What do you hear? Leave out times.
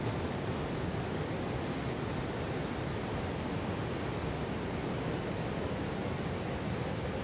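Steady, unbroken rushing of the Velo de Novia waterfall at El Chiflón.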